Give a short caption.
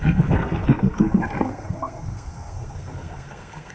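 Scuba regulator breathing underwater: a hissing inhale.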